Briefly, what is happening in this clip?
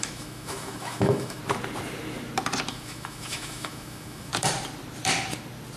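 Plastic clicks and knocks from a Moerman Excelerator 2.0 squeegee handle being worked by gloved hands, its channel-clamp lever opening and snapping shut.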